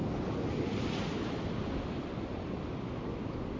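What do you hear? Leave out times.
Sea surf breaking and washing ashore, with wind buffeting the microphone.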